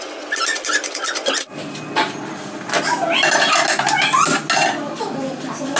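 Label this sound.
knife chopping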